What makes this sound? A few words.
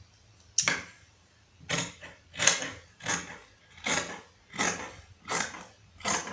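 scissors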